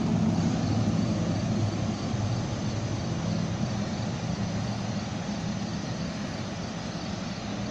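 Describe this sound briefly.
NJ Transit ALP-45DP dual-mode locomotive pulling away on diesel power, its engine drone fading steadily as the train recedes.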